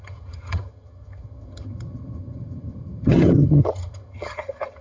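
Clicks of wiring and switches, then the Tesla Cyberquad's electric drivetrain running briefly for the first time on a generic brushed 36V e-bike controller, with a low hum and a loud burst about three seconds in.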